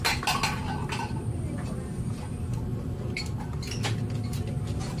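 Scattered light clicks and knocks over a steady low rumble, the sharpest two in the first half-second, then a few fainter ones spaced irregularly.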